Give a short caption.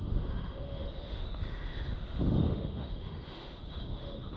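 Small electric motor and gears of an RLAARLO MK-07 1/7-scale 4x4 RC Jeep crawler whining as it drives over rock, the pitch wavering with the throttle. Several louder low rumbles of wind buffet the microphone.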